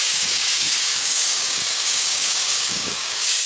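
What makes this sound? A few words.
steam train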